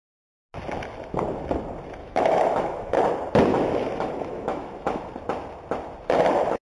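Fireworks and firecrackers going off across a town, about a dozen sharp bangs at uneven intervals over some six seconds, each followed by a rolling echo. The loudest bang falls about halfway through. The sound starts and stops abruptly.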